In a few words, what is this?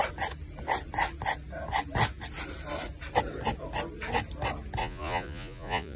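pencil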